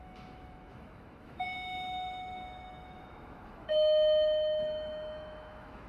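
Two-note descending chime from a railway station's public-address system, 'ding' then a lower, louder 'dong', each note ringing out and fading, the kind that comes before a station announcement. A short thump near the end.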